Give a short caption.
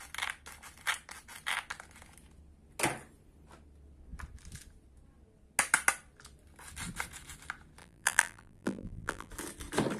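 Plastic toy fruits being cut apart with a toy wooden knife: repeated short, scratchy rips of the hook-and-loop pads that hold the halves together, mixed with light clicks and taps of the plastic pieces being handled.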